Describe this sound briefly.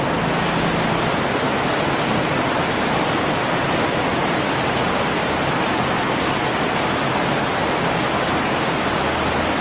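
Steady heavy rain falling on wet pavement and surfaces, an even hiss.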